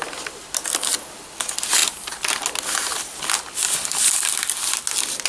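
Brown paper crinkling and rustling as it is folded around a bacon-wrapped meat roll and pressed down by hand. It comes as scattered crackles that get busier about halfway through.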